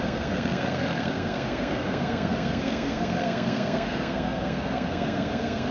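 Several single-cylinder OHV clone kart engines racing around a dirt oval in a large indoor hall, their overlapping buzz running steadily.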